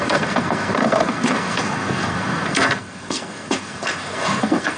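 Footsteps and knocks on a wooden porch and door, ending in one sharp bang about two and a half seconds in as the door shuts. After the bang the background is quieter and softer indoor footsteps follow.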